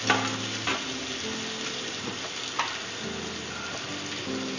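Chopped tomatoes and onions sizzling as they fry in a steel pan, stirred with a spatula that knocks against the pan a few times, loudest about a third of a second in.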